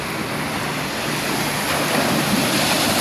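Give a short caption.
Sea waves washing onto the shore.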